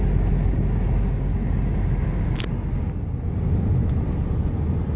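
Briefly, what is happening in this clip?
Car running up a winding mountain road, heard from inside the cabin: a steady, loud engine and road rumble.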